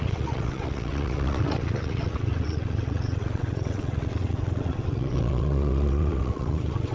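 Wind buffeting the microphone of a camera carried on a bicycle ride over a dirt track: a steady low rumble, with a sharp click about two seconds in.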